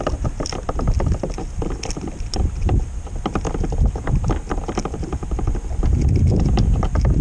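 Quick small clicks and knocks of hands unhooking a freshly caught mackerel from a hook rig on a plastic fishing kayak. Under them is a low wind rumble that grows louder near the end.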